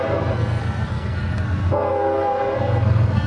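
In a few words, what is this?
train horn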